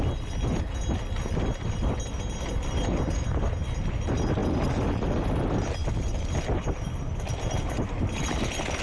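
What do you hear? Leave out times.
Gravel bike riding fast over a dirt trail: tyre noise and the bike rattling over the bumps, with wind rushing over the camera microphone.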